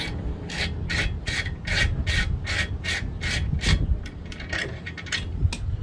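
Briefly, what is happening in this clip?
Rubbing and scraping of exhaust pipe parts being handled, with scattered knocks.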